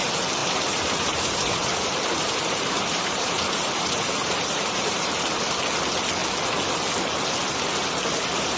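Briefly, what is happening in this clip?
Steady rain falling on tree leaves: an even hiss of drops pattering on foliage.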